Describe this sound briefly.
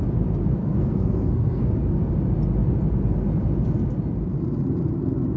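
Steady cabin noise of a Boeing 737-800 in flight, heard from a window seat by the wing: a deep, even rumble of the engines and air rushing past the fuselage.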